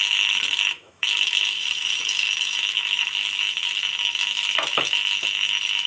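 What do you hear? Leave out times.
High-voltage AC plasma arc between two tin electrodes at the water's surface, crackling steadily as it makes colloidal tin.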